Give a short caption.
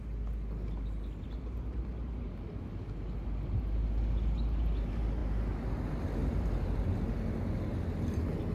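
Street traffic: vehicles passing on a road, over a constant heavy low rumble.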